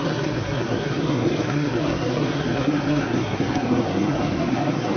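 Restaurant room noise: a steady hum with indistinct background voices, dipping sharply at the very end.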